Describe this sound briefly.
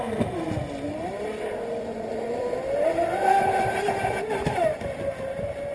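High-pitched whine of a fast RC catamaran speedboat's brushless electric motor at speed on the water.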